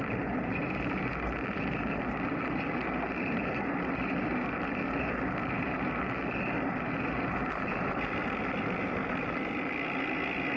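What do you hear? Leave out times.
Steady road-travel noise from a camera mounted on a vehicle descending a mountain road, with a constant hum in it. It stays at the same level while the vehicle slows and speeds up.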